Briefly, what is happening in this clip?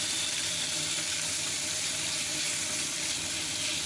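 Oil sizzling in a frying pan as chopped aromatics are stir-fried with wooden chopsticks.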